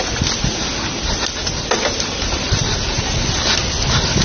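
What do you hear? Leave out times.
Mountain bike riding down a dirt singletrack: a steady low rumble of tyres on dirt, with scattered clicks and knocks from the bike rattling over bumps.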